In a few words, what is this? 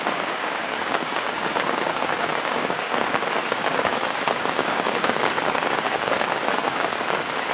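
rain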